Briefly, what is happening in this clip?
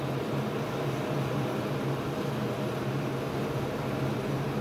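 A steady low hum under a constant hiss, unchanging throughout, with no shot or impact in this stretch.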